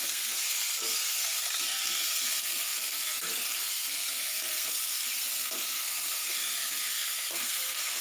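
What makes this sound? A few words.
frying food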